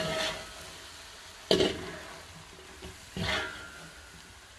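A spatula stirring and scraping a dry minced-meat filling around a stainless steel pot: three short scrapes about a second and a half apart over a faint sizzle of the frying mince.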